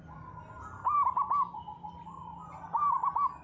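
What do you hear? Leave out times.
Several zebra doves (perkutut) cooing.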